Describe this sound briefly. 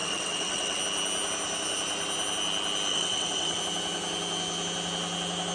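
Aldi front-load washing machine spinning its drum: a steady motor whine made of several tones that creep slowly up in pitch.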